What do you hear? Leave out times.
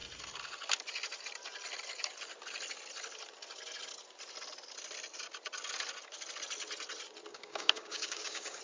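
Stiff brush scrubbing a wooden deck floor in quick back-and-forth strokes, scratchy and rapid.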